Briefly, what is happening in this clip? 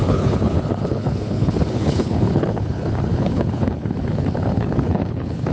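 Vehicle engine and road noise while driving, steady throughout.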